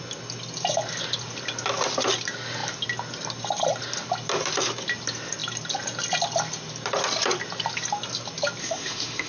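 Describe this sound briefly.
Water splashing and dripping in short irregular bursts in a plastic cat water dish as its level is drawn down, over a faint low steady hum.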